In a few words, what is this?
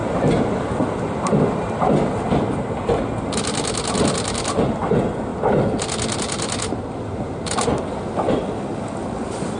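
train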